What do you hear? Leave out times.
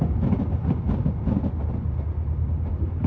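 TransPennine Express Class 68 diesel locomotive and its Mark 5A coaches passing.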